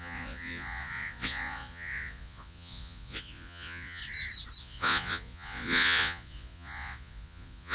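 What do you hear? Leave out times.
Crows cawing repeatedly in short harsh calls while two dogs play-fight.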